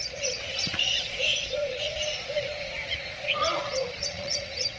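Morning chorus of birds chirping: many short, high calls all through, over lower wavering calls.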